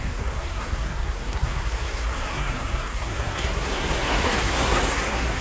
Athen, Palaio Faliro, Leof. Posidonos - beach, waves
waves lapping at the beach
(Sony PCM D50, DPA4060)
Paleo Faliro, Greece, 6 April 2016